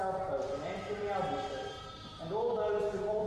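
A choir singing a hymn, the voices holding long notes and moving from pitch to pitch, with a short breath near the middle before the next phrase comes in louder.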